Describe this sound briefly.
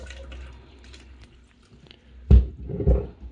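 Water poured from a plastic pitcher into a toy volcano, with dripping and small splashes.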